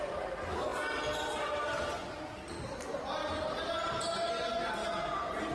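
Volleyballs thudding off hands and bouncing on a hard gym floor at scattered moments, echoing in the hall, over a steady babble of young players' voices.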